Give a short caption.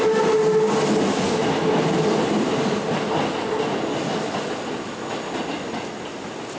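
An electric train pulls away from the platform. Its motors whine, rising in pitch as it gathers speed, and its wheels clatter over the rail joints.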